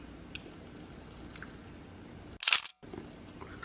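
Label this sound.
camera shutter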